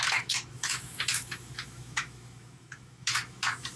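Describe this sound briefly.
Crinkling and rustling of a resealable kraft-paper spice pouch being handled and closed.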